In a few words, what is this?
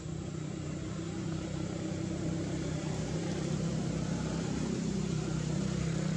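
engine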